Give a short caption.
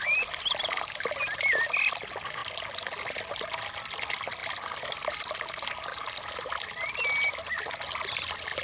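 Water trickling and pouring steadily.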